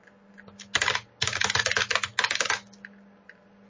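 Typing on a computer keyboard: a short run of quick keystrokes about a second in, then a longer rapid run that stops nearly three seconds in.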